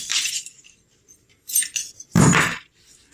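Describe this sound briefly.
Bare steel Martini-Henry rifle action parts clunking and clinking as they are handled and set down on the bench.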